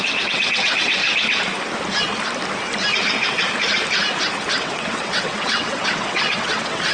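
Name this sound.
animal call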